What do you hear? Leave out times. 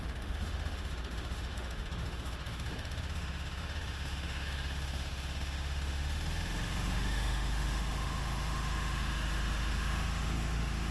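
Denyo GE-550 portable generator's small Robin engine running.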